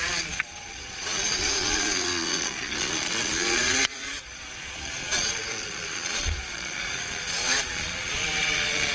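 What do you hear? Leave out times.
A 1982 Suzuki RM125X's 125cc two-stroke single engine being ridden hard, its pitch climbing and falling again and again as the throttle is opened and closed.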